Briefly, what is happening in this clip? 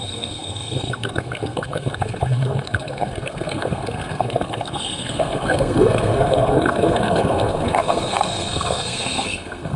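Underwater sound of a scuba diver's regulator breathing.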